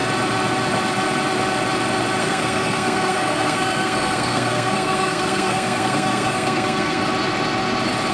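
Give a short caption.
Metal lathe running steadily as it spins a brass bushing, a constant machine whine of several held tones.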